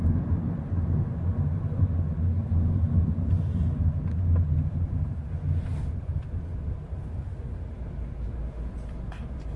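Steady low rumble of a moving car's engine and tyres heard from inside the taxi's cabin, a little quieter in the last few seconds.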